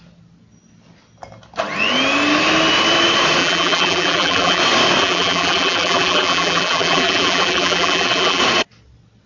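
Electric hand mixer beating a runny egg, sugar and oil mixture in a steel bowl. The motor spins up with a rising whine about one and a half seconds in, runs at a steady speed for about seven seconds, then cuts off suddenly.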